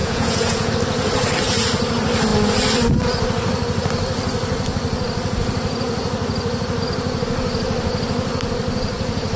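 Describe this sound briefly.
A clustered honey bee swarm buzzing in a steady hum.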